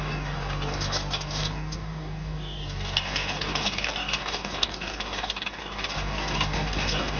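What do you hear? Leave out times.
Komatsu D20A bulldozer's diesel engine running steadily under work, with constant metallic clanking and rattling.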